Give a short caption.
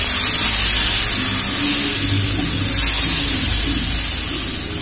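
Dosa batter sizzling on a hot flat tawa as it is poured and spread in circles.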